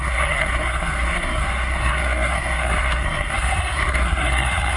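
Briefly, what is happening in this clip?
31 hp Mud Buddy Hyperdrive surface-drive mud motor running steadily at cruising speed, pushing the aluminum boat along, with water rushing and spraying along the hull.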